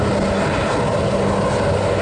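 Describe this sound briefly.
Embraer E-Jet's twin CF34-10E turbofan engines running at taxi power as the jet rolls past close by: a steady, loud jet whine and rush.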